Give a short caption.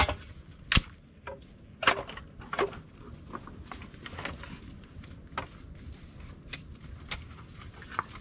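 Hand work on wood, most like sawing: scattered sharp knocks and cracks.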